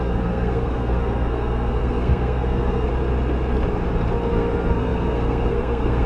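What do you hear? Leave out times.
Touring motorcycle accelerating up an on-ramp onto the interstate.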